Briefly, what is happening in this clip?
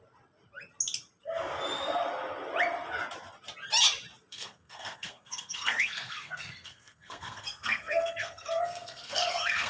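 Mixed birds in an aviary calling.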